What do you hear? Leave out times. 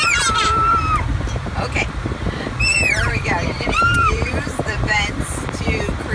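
Steady road and engine noise inside a moving car's cabin.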